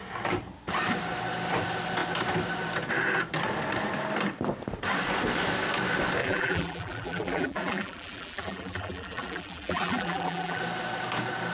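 Inkjet all-in-one printer running, whirring and clicking, with a few louder knocks about midway. It stops suddenly near the end.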